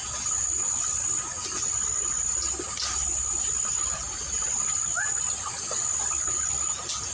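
Insects trilling: a high, steady trill that pulses on and off about once a second, each pulse just under a second long, over a fainter, lower steady tone. A few sharp clicks stand out from it.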